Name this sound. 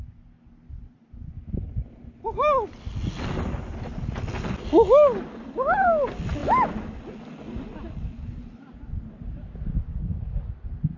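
mountain bike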